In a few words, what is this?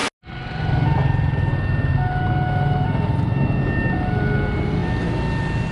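crossing alarm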